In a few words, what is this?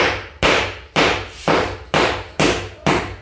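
tile breaking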